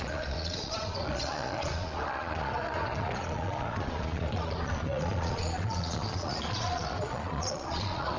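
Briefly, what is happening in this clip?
Live basketball game in a large sports hall: a basketball bouncing on the court among players' and onlookers' voices, which carry on without a break.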